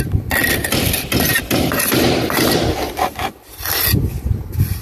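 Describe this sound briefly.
Mason's trowel scraping and pressing cement mortar into the joint along roof ridge tiles, in many short, irregular scraping strokes.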